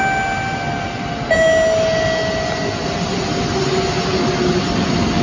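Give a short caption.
Two-note descending ding-dong chime from the station.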